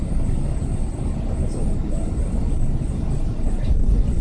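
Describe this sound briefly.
Cabin noise inside an Airbus A380 taxiing: a steady low rumble from the engines and the rolling airframe, heard through the cabin.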